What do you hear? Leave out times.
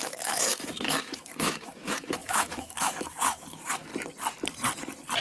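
Crisp, close-miked crunching of a bite of gim-bugak, a seaweed chip coated in glutinous rice and deep-fried.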